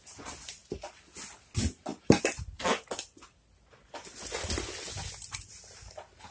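Footsteps of boots on gritty concrete steps: irregular scuffs, crunches and knocks, with a brief quiet spell just before halfway and then steadier rustling of the handheld phone.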